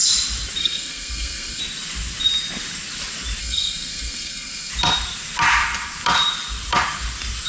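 A series of sharp chopping blows, a blade striking wood, starting about four and a half seconds in and coming roughly every two-thirds of a second, each with a brief ring. Before them only faint short chirps are heard.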